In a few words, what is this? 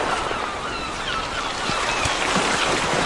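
sea waves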